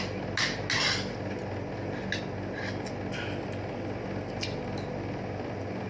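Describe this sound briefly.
Metal fork and spoon clinking against dishes while eating.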